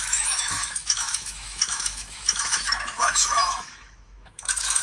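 Robosen G1 Megatron robot's servo motors whirring and clicking as it moves its arms. The sound comes in two stretches, with a brief lull about three and a half seconds in.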